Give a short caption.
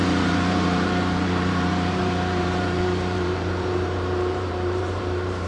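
Kubota GL14000 diesel generator running steadily under load, a low, even hum that eases slightly as the distance grows. The owner takes most of what is heard to be the radiator fan.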